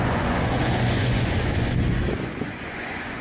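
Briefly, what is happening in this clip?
Altec forestry bucket truck running while its aerial boom is operated, with wind noise on the microphone.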